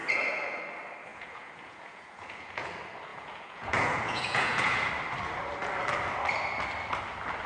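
Soccer ball being kicked and bouncing, a few thuds, with short high squeaks in between.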